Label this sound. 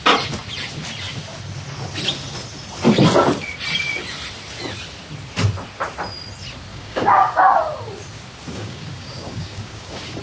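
birds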